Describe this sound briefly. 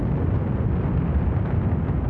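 Steady, deep rumble of a Peacekeeper ICBM's rocket motor during a launch, unbroken and without separate bangs.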